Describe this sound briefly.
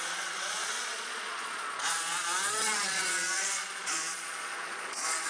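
Zenoah 29cc two-stroke engine with a Samba tuned pipe in an MCD W5 large-scale RC truck, revving up and down as the truck is driven.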